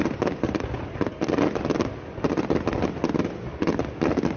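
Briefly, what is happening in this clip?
Aerial fireworks bursting and crackling in a rapid, unbroken string of bangs and crackles.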